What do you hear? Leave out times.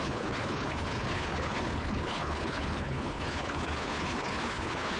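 Surf washing and breaking against the rocks of a jetty, with wind buffeting the microphone.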